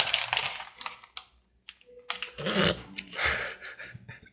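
Crinkling plastic bag of shredded cheese and rustling as the cheese is shaken out by hand, in uneven bursts with short pauses, with a duller handling bump a little past the middle.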